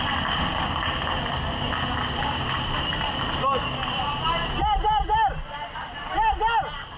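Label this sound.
shouting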